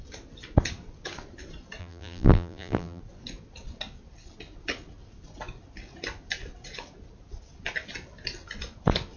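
Deck of playing cards being handled in a card flourish: scattered light clicks and snaps of the cards, with a few sharp knocks, the loudest about two and a half seconds in.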